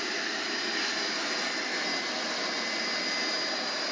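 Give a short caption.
Hoover carpet and upholstery shampoo vacuum running steadily with a high whine, its hand tool sucking dirty cleaning solution out of car floor carpet.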